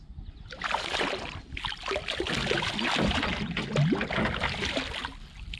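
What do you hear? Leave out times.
Hooked lake trout splashing and thrashing at the surface beside a canoe as it is reeled in.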